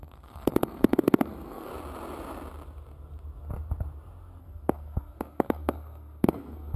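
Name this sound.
fireworks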